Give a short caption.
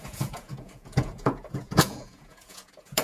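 Irregular plastic clicks and knocks.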